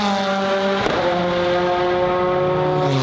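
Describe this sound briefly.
GT-class racing car engines at full throttle.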